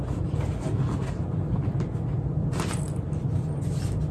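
Soft rustling and scuffing of shoes being pressed into a packed suitcase, with a couple of brief sharper rustles near the end, over a steady low hum.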